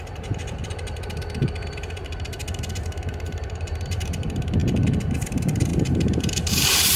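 New York, Susquehanna & Western diesel locomotives running as they approach slowly, with a steady low engine drone that grows louder over the last few seconds. A loud rushing hiss comes in about six and a half seconds in and lasts a little over a second.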